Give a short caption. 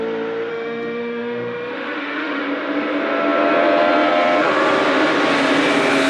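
BMW Z4 GT3's 4.0-litre V8 race engine accelerating hard.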